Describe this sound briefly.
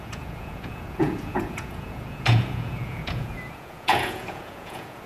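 Full-road-width level crossing barriers lowering: a motor hum with clicking and clanking as the booms come down, and several sharp knocks.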